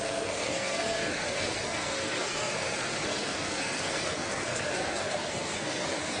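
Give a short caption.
Automatic coach washing plant running against a passenger train moving through it: rotating brushes and water spray scrubbing the coach sides, a steady, even wash of noise with a faint steady hum.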